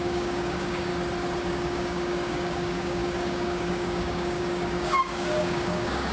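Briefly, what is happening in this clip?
Wide belt sander running with a steady hum as door frames feed through on its conveyor.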